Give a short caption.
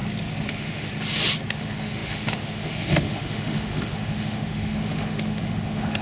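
Outboard motor of a Zodiac inflatable boat running steadily, giving a low, even hum.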